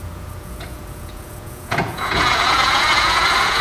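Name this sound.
impact wrench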